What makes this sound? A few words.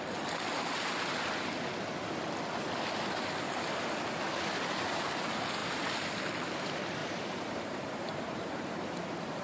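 waves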